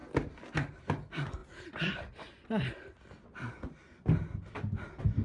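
Heavy, ragged panting: short voiced gasps, each falling in pitch, coming irregularly about twice a second.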